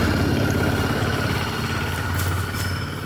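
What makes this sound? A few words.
vehicle engine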